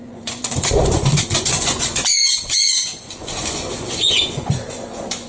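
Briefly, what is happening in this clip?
A key rattles and clicks in the front-door lock.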